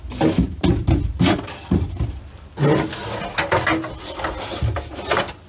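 A flexible silicone mould and its rigid fibreglass jacket being handled and fitted together: irregular knocks and clicks of the hard shell against the bench and mould, with rubbing of the silicone between them.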